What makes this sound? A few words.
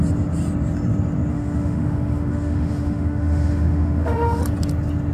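cat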